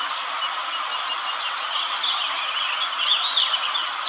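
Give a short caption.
Small songbirds chirping and singing in short, scattered phrases over a steady background hiss.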